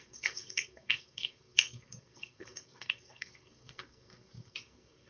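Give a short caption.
A kitten chewing wet cat food from a plastic bowl.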